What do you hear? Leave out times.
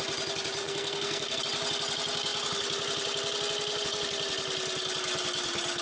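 Single-cylinder air-cooled engine of an old Howard rotary tiller running with a rapid steady beat.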